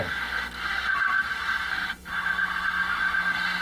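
Steady radio static from a spectrum analyzer's built-in detector speaker, tuned in zero span to a VHF channel at 152.24 MHz where the carrier has just dropped out. The hiss breaks off briefly a little after two seconds in.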